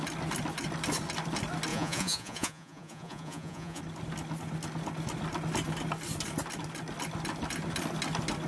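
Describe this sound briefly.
Economy 4 HP hit-and-miss gas engine running, its valve gear and ignitor clattering in a fast, even rhythm, with a louder bang now and then.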